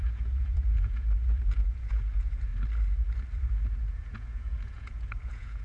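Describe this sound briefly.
Strong wind buffeting the microphone in a steady low rumble as a small boat moves through choppy water.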